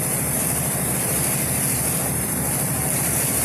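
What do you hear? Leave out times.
Engine of a Chao Phraya river ferry running steadily under way, a low drone with water and wind rushing over it.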